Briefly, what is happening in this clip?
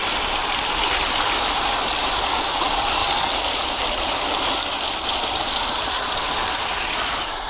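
Water gushing from a farm irrigation pipe outlet and splashing over a fish and hands held in the stream, a steady rushing splash.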